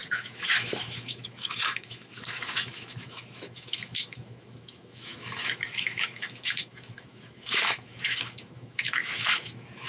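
Nylon straps and plastic buckles of a chest-mount harness rustling and clicking against a cotton shirt as the harness is pulled off over the torso, with irregular crackles and a sharper click about seven and a half seconds in.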